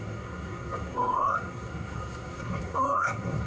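African grey parrot making two short rising calls, the first about a second in and the second about a second and a half later.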